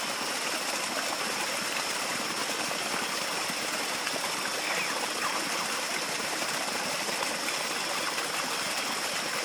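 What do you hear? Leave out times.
Steady rushing of running water, like a stream.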